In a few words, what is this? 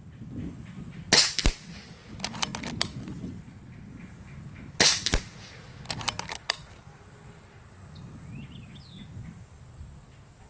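air rifle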